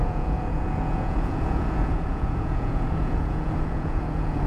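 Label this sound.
motorcycle engine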